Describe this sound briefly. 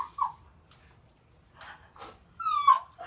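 Dog whining excitedly in high, falling whines.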